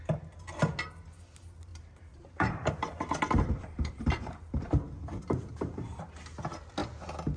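Irregular metal knocks, clinks and scrapes of hand tools working on a removed engine cooling manifold. They are sparse at first and come thick and fast from about two and a half seconds in.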